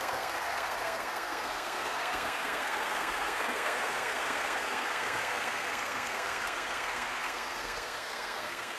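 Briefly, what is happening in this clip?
Proto 2000 GP20 model diesel locomotive running steadily on a model railroad with a train of freight cars.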